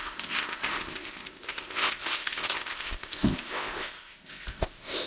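Clear plastic wrapping on a packet of noodles crinkling as it is turned over in the hands, with a few soft knocks in the second half.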